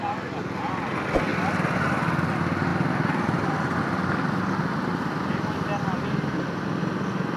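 Steady outdoor market background noise with faint, indistinct voices in the distance, and one sharp click about a second in.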